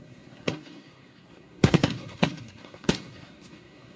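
Civil War field cannons firing blank charges in a bombardment, heard as a string of sharp booms: one about two-thirds of a second in, a quick burst of several close together near the two-second mark, then two more a little over half a second apart.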